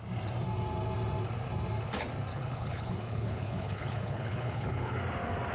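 Diesel engine of a John Deere utility tractor running steadily while it carries a large oak log on its front-loader pallet forks, with a single sharp click about two seconds in.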